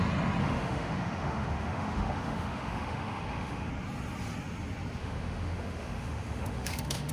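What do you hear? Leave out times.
Street traffic: a low car-engine hum.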